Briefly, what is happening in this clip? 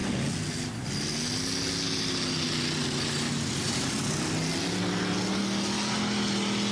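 Engines of several rear-wheel-drive ice-racing cars running hard around the track, their pitch rising and falling as the drivers accelerate and lift through the turns, with more than one engine heard at once.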